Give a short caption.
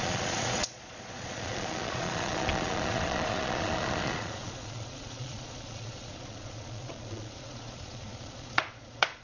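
Food sizzling as it fries in oil in a pan.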